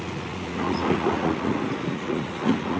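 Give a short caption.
Diesel engine of a heavily overloaded bulk cement tanker truck, carrying about 56 tonnes on a 26-tonne rating, labouring as it is driven forward over soft ground.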